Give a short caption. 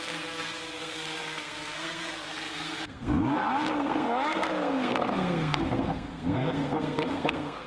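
A camera quadcopter drone hovering close by, its rotors giving a steady whine.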